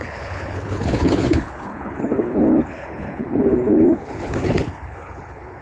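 Domestic pigeons cooing: about four low coos, roughly a second apart.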